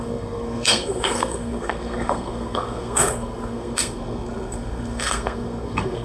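Several light clicks and taps, roughly one a second, from small plastic craft paint pots and a painted cup being handled on a table, with a faint steady hum beneath.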